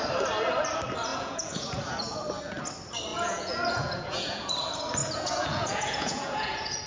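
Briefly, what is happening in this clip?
Basketball bouncing on a hardwood gym floor, repeated thuds that echo around a large hall, amid players' voices.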